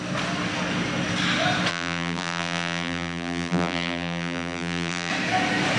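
Ice hockey play: skate blades scraping and carving the ice and sticks clacking on the puck, with a sharp knock just under three and a half seconds in, over a steady low hum of the rink.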